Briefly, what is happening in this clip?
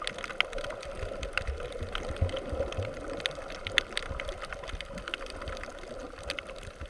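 Water sloshing and gurgling around a submerged camera, heard muffled from under the surface.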